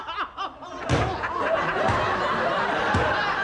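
A woman's short wailing cry, then a studio audience bursts into laughter about a second in and keeps laughing.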